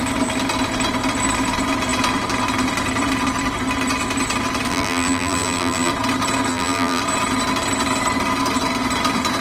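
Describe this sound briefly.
Hydraulic vibratory pile driver running, vibrating a steel H-pile down into sandy ground: a loud, steady mechanical din with a constant hum that does not let up.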